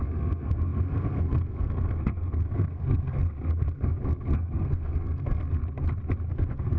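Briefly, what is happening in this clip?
Motorboat running at high speed: a loud, steady low rumble of engine, wind and water rushing past, with many small irregular knocks throughout.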